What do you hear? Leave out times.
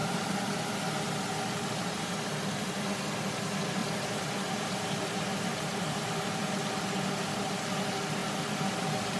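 A steady motor hum with a constant low drone, over pork belly cubes and butter frying in a wok.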